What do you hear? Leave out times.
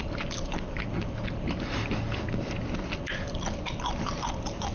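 A person chewing and biting cashew nuts close to the microphone: faint, irregular clicks.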